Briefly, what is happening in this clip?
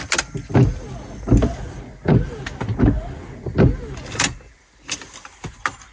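Sharp clicks of a Mercedes-Benz W211 wiper stalk.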